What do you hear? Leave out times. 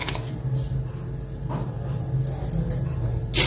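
A butter knife scraping butter across slices of white bread in quick, scratchy strokes, with a few light clicks, over a steady low hum.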